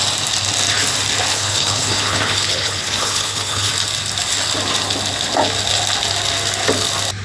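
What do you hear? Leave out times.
Suji halwa cooking in ghee in a wok, sizzling steadily as it is stirred and folded with a silicone spatula, with a few sharp knocks of the spatula against the pan.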